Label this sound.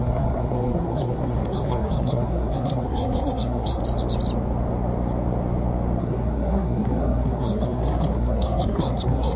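eaglet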